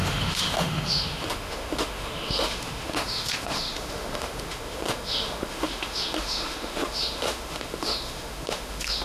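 Close-up eating by hand: fingers squishing and mixing rice on a steel plate, with chewing and lip-smacking that make many small, sharp clicks.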